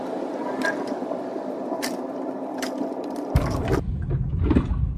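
Plastic clips of a 2022 Toyota Tundra's middle grille cracking free and the plastic grille parts creaking as the grille is worked off its surround, with a few sharp clicks about a second apart.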